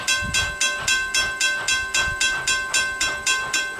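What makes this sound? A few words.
locomotive bell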